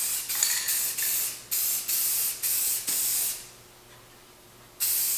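Aerosol spray can of clear coat hissing in short, quick passes, about two a second. The passes stop for about a second and a half about two-thirds of the way in, then resume.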